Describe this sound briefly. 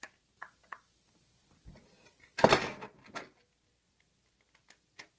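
Hands handling a smartphone and its black case: scattered small clicks and taps.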